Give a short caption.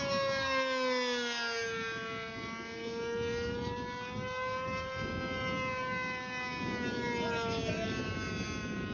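Motor and propeller of a radio-controlled GeeBee profile 3D model plane droning overhead in flight, one continuous note whose pitch slowly swings up and down as it flies.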